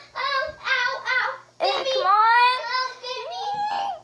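A girl singing wordlessly in a high voice: a few short notes, then one long note that slides upward and holds from about two seconds in.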